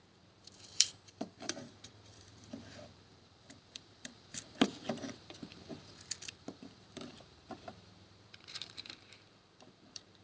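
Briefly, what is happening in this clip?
Irregular small clicks and taps of hard plastic: an airsoft pistol magazine being handled and 6 mm plastic BBs being picked from a plastic tray for loading into it.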